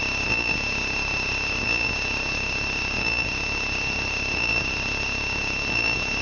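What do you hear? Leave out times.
Cockpit sound of a Cessna 162 Skycatcher in flight: a steady high-pitched tone sits over the even drone of its Continental O-200 engine and propeller.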